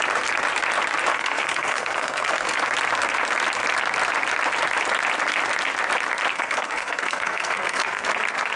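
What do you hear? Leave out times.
A large audience applauding, a dense, steady clapping without a break.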